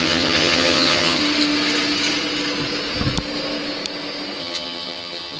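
Škoda electric locomotive of Czech Railways passing close by, its motors and cooling fans giving a steady whirring hum with one held tone. The sound slowly fades as the locomotive moves away.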